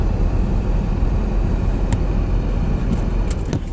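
Steady low road rumble of a car being driven, heard from inside the car, with one sharp click near the end.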